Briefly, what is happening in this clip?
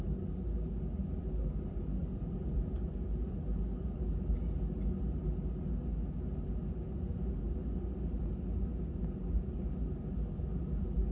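Airbus A320 cabin sound while taxiing: a steady low rumble from the engines at taxi power and the wheels rolling over the taxiway.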